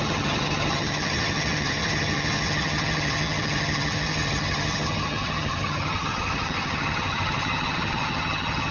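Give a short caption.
Cummins ISB 6.7-litre inline-six turbo diesel running steadily at idle.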